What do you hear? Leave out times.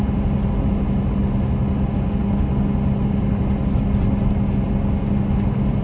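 Cummins 5.9-litre 12-valve straight-six turbo-diesel of a 1993 Dodge Ram 250 pulling the truck at a steady cruise, heard from inside the cab with road rumble. The engine note holds at an even pitch, with no shift or rev change.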